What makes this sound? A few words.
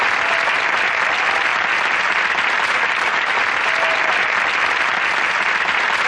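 audience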